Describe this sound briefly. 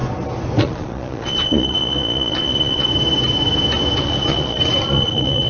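Inside a Tatra T3 tram's driver's cab: scattered irregular clicks and knocks.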